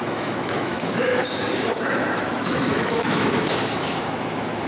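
Basketball bouncing several times on a hardwood gym floor, each bounce echoing in the large hall.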